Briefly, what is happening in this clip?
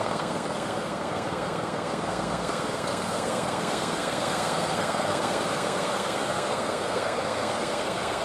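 Engines of an outrigger fishing boat running under way, a steady distant drone over the sound of surf.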